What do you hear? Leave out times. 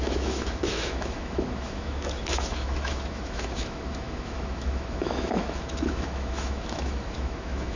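Hands handling small plastic charger parts and a cardboard box: scattered light clicks, knocks and rustles, over a steady low hum.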